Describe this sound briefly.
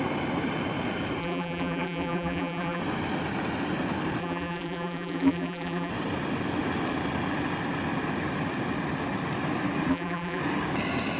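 Yanmar 850 rice combine harvester running steadily as it cuts and threshes standing rice. Its diesel engine gives a continuous drone, with a faint steady whine from the machinery above it.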